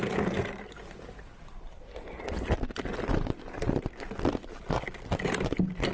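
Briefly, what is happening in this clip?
Ice cubes bitten and chewed close to a clip-on microphone.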